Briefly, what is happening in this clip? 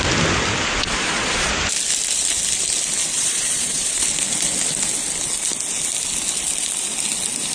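Large mullet grilling over an open fire, its fat sizzling in a steady hiss with scattered small crackles and pops from the flames.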